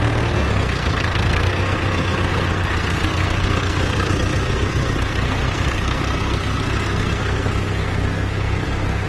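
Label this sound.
tractor engine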